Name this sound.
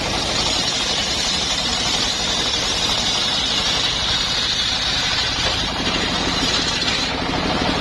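circular sawmill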